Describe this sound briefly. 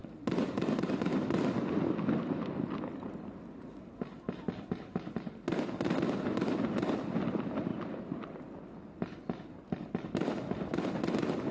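Fireworks display.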